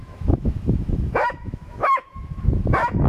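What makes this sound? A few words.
dog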